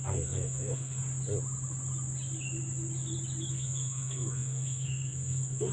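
A steady, high-pitched insect drone runs without a break, with a steady low hum beneath it.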